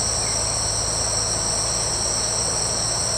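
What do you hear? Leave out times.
A steady chorus of insects trilling at several high pitches, unbroken and unchanging, over an even low rushing noise.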